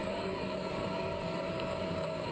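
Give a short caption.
Ministock speedway car's engine running hard while racing, heard from inside its own cockpit.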